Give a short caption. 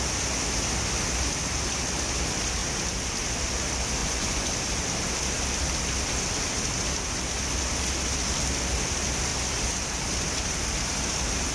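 Heavy rain pouring down steadily onto wet pavement, a constant hiss.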